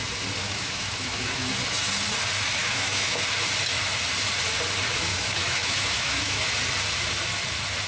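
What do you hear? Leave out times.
Sliced eggplant and okra sizzling in hot oil in a wok, stirred and turned with a wooden spatula.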